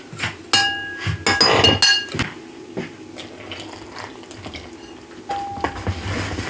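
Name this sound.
liquid mixing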